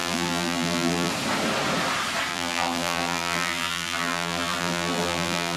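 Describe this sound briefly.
High-pressure car wash wand spraying water onto a car: a steady hiss of spray that throws up a heavy mist.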